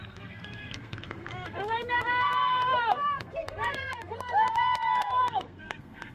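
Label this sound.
shouting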